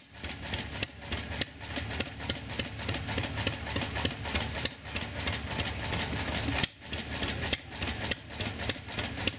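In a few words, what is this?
gas engine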